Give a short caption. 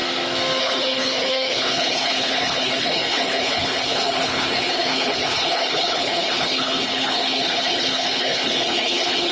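CNC router spindle running steadily with a whine, its carving bit milling a relief pattern into a wooden panel.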